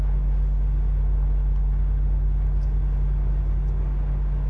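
Steady low hum under a faint even hiss, with no distinct sounds on top.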